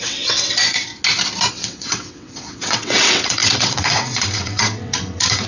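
Thin sheet-metal shield plate being handled and fitted back onto an LCD monitor's metal chassis: scattered light metallic clicks and rattles.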